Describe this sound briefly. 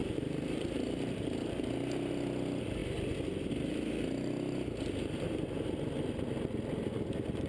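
Mini bike's small engine running, its pitch rising and falling again and again as the throttle is opened and eased along a bumpy dirt trail, with the bike rattling over the rough ground.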